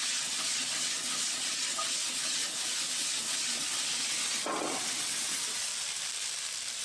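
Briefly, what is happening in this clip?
Fried rice sizzling steadily in a hot frying pan while a wooden spoon stirs it. A dozen or so short scrapes and knocks of the spoon against the pan stand out over the sizzle.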